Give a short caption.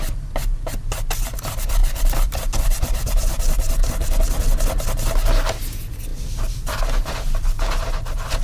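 Small paintbrush dabbing and stroking watercolour onto a paper journal page in many short, quick strokes.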